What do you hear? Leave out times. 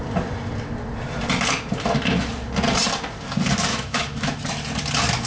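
Tape being peeled and ripped off a cardboard box, a long run of irregular crackling tears with the rustle and flex of the cardboard, ending as the box flaps are pulled open.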